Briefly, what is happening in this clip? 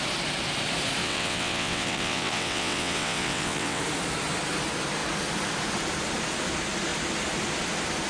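Waterfall on a forest stream pouring over rock into a pool: a steady rush of falling water.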